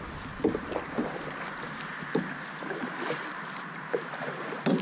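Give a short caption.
Canoe being paddled on calm water: irregular splashes and sharp knocks from the paddle strokes over a steady hiss.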